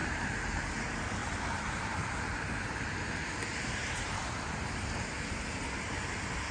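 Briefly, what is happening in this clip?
Wind buffeting the microphone outdoors: a low, uneven rumble over a steady rushing hiss.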